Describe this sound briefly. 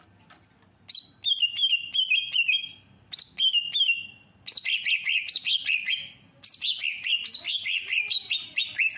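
Male greater green leafbird singing.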